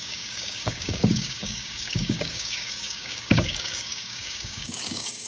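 Kitchen tap running steadily into a glass bowl of peeled potatoes in a stainless steel sink as they are rinsed by hand. A few dull knocks come as the potatoes are handled.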